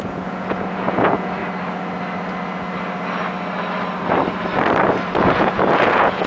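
A steady low machinery hum, with several short gusts of wind buffeting the microphone, the loudest about four and a half and five and a half seconds in.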